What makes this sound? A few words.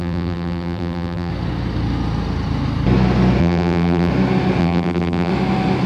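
skid-steer loader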